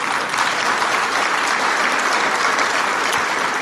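Audience applauding steadily through a pause in a speech.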